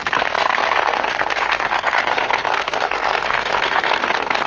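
Crowd applauding: many hands clapping thickly and steadily.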